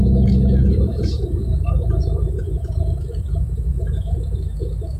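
Cirrus SR22's six-cylinder engine and propeller running, heard from inside the cabin while taxiing. The sound drops noticeably about a second in, then runs on steadily and more quietly.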